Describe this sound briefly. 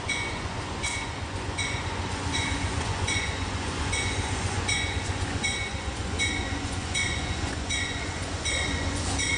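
Amtrak passenger train approaching and running past, its low rumble growing louder.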